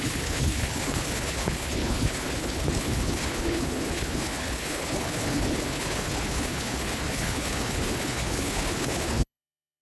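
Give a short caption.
Monsoon rain pouring steadily, a dense, even hiss. The sound cuts out completely for a moment several times, dropouts in the live stream's audio.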